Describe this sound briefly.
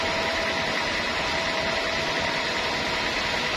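Vertical band sawmill running, its blade sawing lengthwise through a teak plank: a steady hiss with a few held tones.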